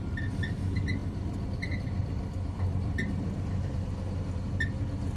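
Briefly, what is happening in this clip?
Scania truck's diesel engine running steadily at low revs, heard from inside the cab while the truck rolls slowly over gravel.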